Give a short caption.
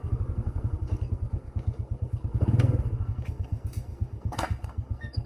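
Small motorcycle engine running at low speed, a steady rapid low pulsing.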